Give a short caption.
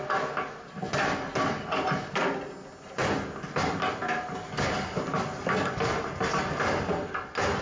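Screwdriver working on the sheet-metal heating-element housing of a Samsung DV40J3000EW dryer, taking out the screws that hold the thermostat and limit switch.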